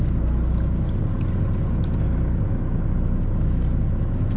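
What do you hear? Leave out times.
Charter fishing boat's engine running steadily, a low even rumble, with a few faint light ticks over it.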